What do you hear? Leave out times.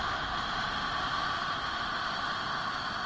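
A woman's long, steady whispered 'haaa' breathed out through the open mouth.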